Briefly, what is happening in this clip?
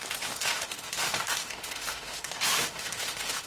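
Clear plastic bag crinkling in irregular rustles as hands handle it, a few louder crinkles among softer ones.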